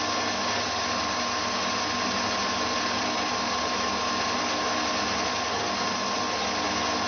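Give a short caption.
Metal lathe running steadily with a whine from its drive, as a rear-mounted parting tool cuts off an aluminium disc under a trickle of coolant; the cut runs smoothly without blade flutter.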